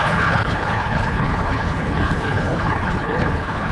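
Fishing reel drag whining steadily as a fish pulls line, cutting off about half a second in when the line snaps because the drag was set too tight. The outboard motor runs at trolling speed underneath, with wind and water noise.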